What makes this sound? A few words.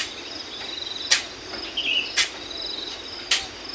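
crickets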